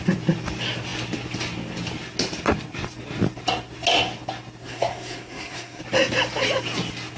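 Cats scuffling by food bowls on a wooden floor: scattered knocks and thumps, the loudest about two and a half and four seconds in.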